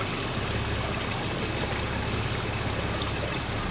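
A houseboat's engine running with a steady low hum, under a steady wash of water noise as the boat moves along the canal.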